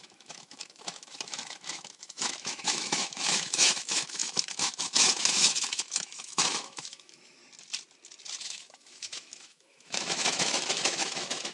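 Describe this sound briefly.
Paper microwave popcorn bag crinkling and rustling as popped popcorn is shaken out of it into a bowl, in two spells.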